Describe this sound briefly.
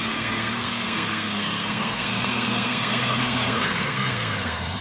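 John Deere light super stock pulling tractor at full throttle under load, pulling the sled.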